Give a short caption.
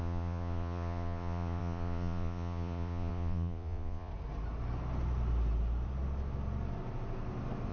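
Heavy truck's engine running under load at low speed as the truck crawls up and over concrete hume pipes laid across a rough dirt road.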